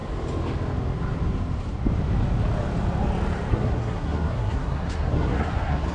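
Street ambience: a steady low rumble of road traffic mixed with wind buffeting the microphone.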